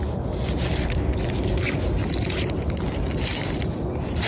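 Footsteps on tarmac, roughly two a second, with clothing and phone-handling rustle over a steady low rumble.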